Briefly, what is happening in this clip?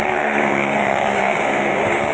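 Motorcycle engine running hard and steady as the bike circles the vertical wooden wall of a well-of-death drum, its pitch wavering slightly as it laps.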